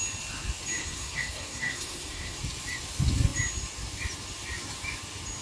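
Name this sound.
chirping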